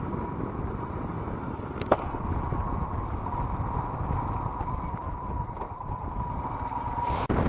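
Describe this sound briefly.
Royal Enfield Himalayan's single-cylinder engine running while riding, with wind and road rush on the handlebar-mounted microphone.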